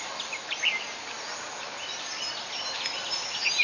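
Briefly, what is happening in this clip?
Red-whiskered bulbul singing.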